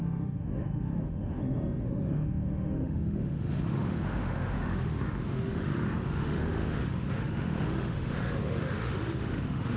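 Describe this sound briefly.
Several dirt-bike engines revving and passing, their pitch rising and falling as riders work the throttle through muddy woods trail.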